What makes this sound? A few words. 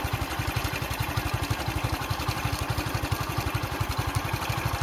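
vehicle engine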